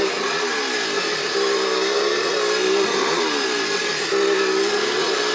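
Chainsaw running loudly, its engine pitch swinging up and down several times as it revs, then cutting off suddenly near the end.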